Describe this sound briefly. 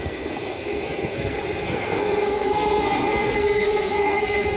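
Indian electric multiple-unit (EMU) local train passing close by: steady rolling noise of its wheels with a whine of several held tones that drift slowly in pitch.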